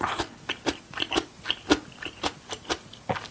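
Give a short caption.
A person chewing and crunching mouthfuls of food close to the microphone, a steady run of small wet clicks.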